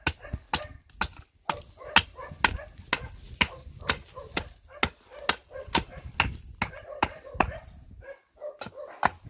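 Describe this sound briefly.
Hand axe chopping the edge of a scrap wooden board held upright.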